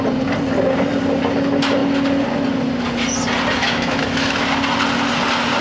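Hyundai Robex 300NLC-9A excavator's diesel engine and hydraulics running with a steady hum, while its sorting grab drops scrap metal into a steel container: sharp metallic clanks and crashes right at the start, about one and a half seconds in and about three seconds in.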